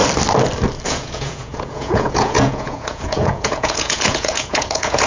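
Cardboard trading-card box being opened and its foil-wrapped card packs handled: irregular rustling and crinkling with many small clicks and taps.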